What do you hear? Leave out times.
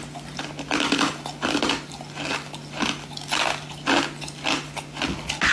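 Close-up crunching and chewing of thin, crispy pieces of white ice coated in powdery matcha: a dense run of sharp crisp crunches, with several louder bites. A faint steady low hum sits under it.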